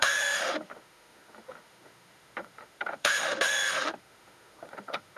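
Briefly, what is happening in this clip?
Small electric motor of a radio-controlled mini boat whining in bursts as the throttle is opened and closed, picked up by a camera on the hull.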